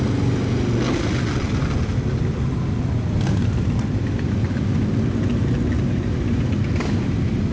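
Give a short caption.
A procession of cruiser-style motorcycles riding past at low speed, a continuous engine rumble whose pitch rises and falls as bikes come and go, with several brief sharp cracks through the first two-thirds.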